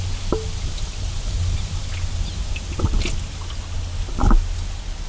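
Canoe under way on open water: wind rumbling on the microphone, with a few short knocks and splashes of paddle and water against the hull, the loudest about four and a half seconds in.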